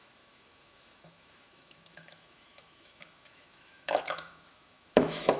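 Thick, cloudy homemade doburoku rice wine poured from a jar into a glass tumbler, in two short splashing pours about a second apart.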